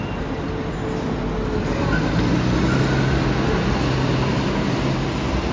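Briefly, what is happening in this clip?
City street traffic: a steady wash of passing cars, trucks and buses.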